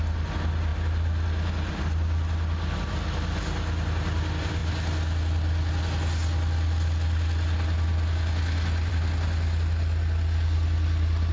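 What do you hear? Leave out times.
Diesel-electric freight locomotives, led by an EMD SD80MAC with its 20-cylinder engine, running as the train approaches and rolls past close by, a steady low engine rumble over rail and wheel noise.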